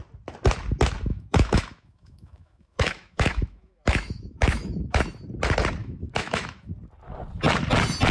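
9mm pistol-caliber carbine firing rapid shots, mostly in quick pairs, in several strings separated by short pauses.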